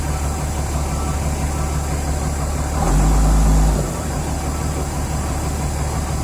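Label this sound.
excavator engine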